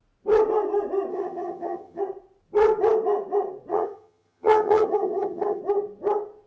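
A dog barking in three quick runs of rapid barks, each run about two seconds long.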